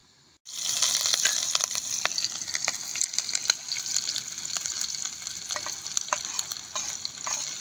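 Chopped onions frying in hot oil in a frying pan on a portable gas-cylinder stove: a steady sizzling hiss peppered with sharp crackles of spattering oil. It starts suddenly about half a second in.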